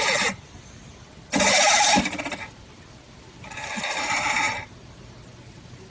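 A cat making three vocal sounds, each about a second long and about two seconds apart, the second one the loudest.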